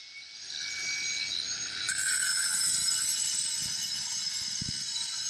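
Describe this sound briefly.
Milwaukee cordless angle grinder with a cutting disc cutting the raised rib off a clay coping cap: a steady high whine with gritty grinding.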